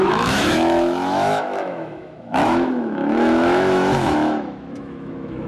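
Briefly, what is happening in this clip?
Dodge Charger's engine revving hard in rising and falling surges while it spins donuts, tyres screeching loudly in two long stretches.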